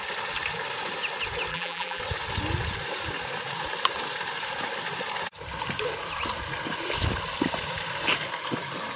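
Steady trickle and splash of a small waterfall running into a rock pool, with low buffets of wind on the microphone. The sound breaks off for a moment about five and a half seconds in.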